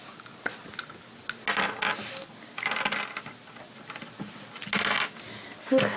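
A few sharp clicks and taps from a pen being handled at a table and fingers on the tabletop, loudest in clusters about one and a half and four and a half seconds in.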